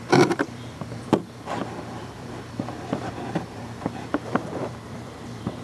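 A PVC canister being picked up and tipped: a cluster of sharp clicks and knocks just under half a second in and another knock a little later, then scattered light ticks as sand and debris spill out, over a steady low hum.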